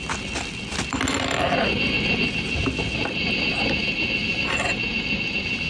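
Small hard plastic parts of a mini desktop basketball hoop clicking and knocking as they are fitted together. A quick cluster of sharp clicks comes about half a second in, with a few lighter ticks after it.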